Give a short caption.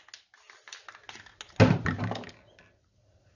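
Spray paint cans being handled on a cluttered work table.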